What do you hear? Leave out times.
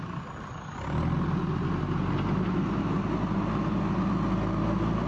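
JCB backhoe loader's diesel engine running steadily as the machine pushes its front bucket through brush and saplings.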